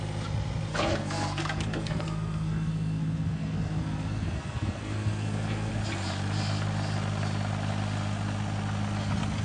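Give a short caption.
Takeuchi TB216 mini excavator's diesel engine running steadily.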